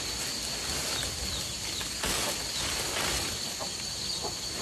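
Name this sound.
bamboo knocking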